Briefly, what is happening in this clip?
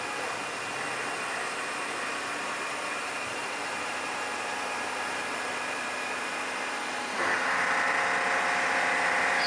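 Enshu SBV400 CNC milling machine running, its spindle and end mill cutting metal under flood coolant with a steady whine and grinding noise.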